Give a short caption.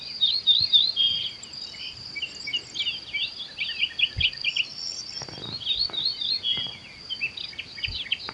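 Meadow insects trill steadily and high-pitched, while small birds sing repeated phrases of quick falling notes over them.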